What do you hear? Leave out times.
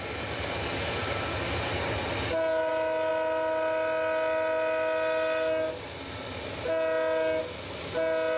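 Diesel locomotive air horn of an approaching coal train sounding the grade-crossing signal, a chord of several tones.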